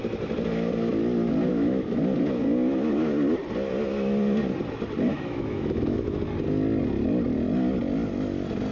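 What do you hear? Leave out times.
KTM dirt bike engine running under load, its pitch rising and falling over and over with the throttle as the bike climbs a rocky trail.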